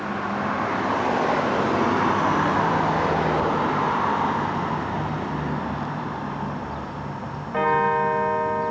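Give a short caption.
A car passes along the street.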